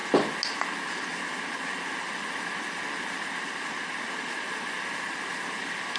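Two light clicks less than a second in, then faint steady room hiss while the UV-C lamp's timer counts down before the bulb comes on.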